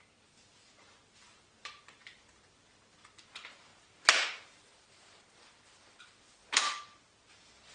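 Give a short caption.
Sharp plastic-and-metal clicks and clacks from the parts of a WE MSK (Masada ACR) gas blowback airsoft rifle being worked by hand, such as its folding stock. About a dozen at irregular intervals, some in quick pairs, with short quiet gaps between.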